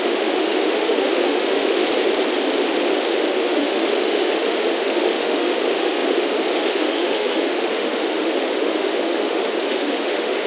Wind in forest with creaking tree
In this sound recording we hear wind in the forest with a tree that creaks softly
trees, ambience, creaking, ambiance, forest, nature, birds, wind, ambient, birdsong, field-recording, tree